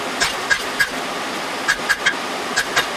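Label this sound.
anvil hammering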